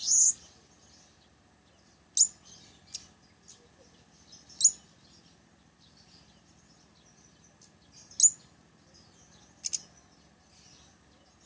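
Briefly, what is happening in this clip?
A caged cabai gunung flowerpecker calling.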